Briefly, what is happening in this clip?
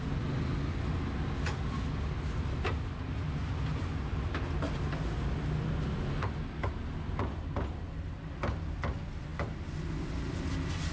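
Steady low rumble of street traffic.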